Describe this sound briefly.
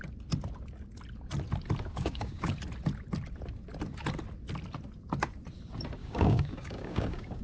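Irregular clicks and knocks on a plastic fishing kayak over a steady low rumble of water and wind.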